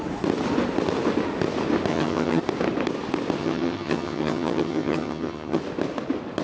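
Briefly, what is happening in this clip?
Aerial fireworks display: a dense barrage of shells bursting, many sharp bangs in quick succession, overlapping with few pauses.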